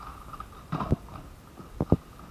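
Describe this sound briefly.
Hard plastic parts of a Kärcher WD1 wet-and-dry vacuum being handled with the motor off: the head being lifted off the drum and its latch clip worked.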